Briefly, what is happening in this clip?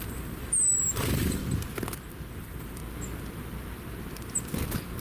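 Small woodland birds at close range.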